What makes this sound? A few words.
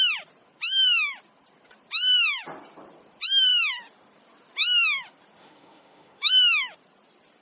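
cat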